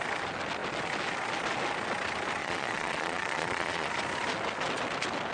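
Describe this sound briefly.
Racing kart engine running hard with heavy wind rush over the onboard microphone.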